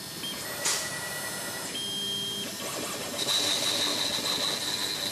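CNC router cutting a board: the spindle runs with a steady loud noise, while high whines from the axis drive motors switch pitch every second or so as the gantry moves.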